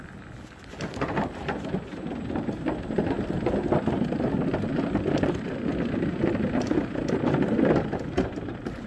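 Rumbling, crackling noise buffeting the microphone, swelling about half a second in, peaking twice and easing near the end.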